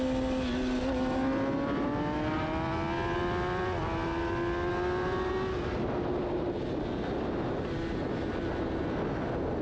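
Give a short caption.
Inline-four sport motorcycle engine running at high revs under way, its note rising and falling gradually with the throttle, over a steady rush of wind noise.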